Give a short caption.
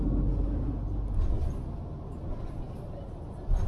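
City transit bus heard from inside, its engine and tyres making a steady low rumble as it drives.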